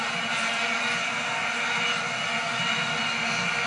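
Steady, unbroken humming drone of many vuvuzela horns from a stadium crowd, heard through a Samsung TV's speakers with the equalizer's 300 Hz band turned to minimum to cut the hum.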